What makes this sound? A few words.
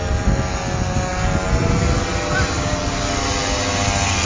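paramotor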